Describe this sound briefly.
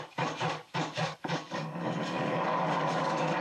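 Motor-driven sound-art machine with a wooden dowel arm on a wooden plank, set going.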